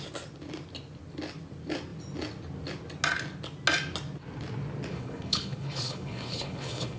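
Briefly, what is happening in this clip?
Close-up crunchy chewing of chatpatey, the spicy Nepali puffed-rice snack mix: irregular crisp crackles as it is bitten and chewed, over a low steady hum.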